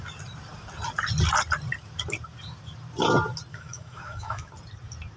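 Hands moving taro stalks in a plastic basin of water, with short splashes and drips as stalks are lifted out. The two louder splashes come about one and a half and three seconds in.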